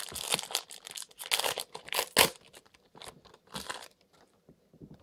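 Plastic trading-card pack wrapper crinkling and tearing as it is ripped open by hand, in a run of crackly bursts that is loudest a little over two seconds in and dies down after about four seconds.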